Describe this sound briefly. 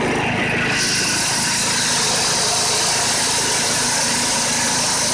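Old Ariens snow blower's small Tecumseh engine running steadily, loud and close.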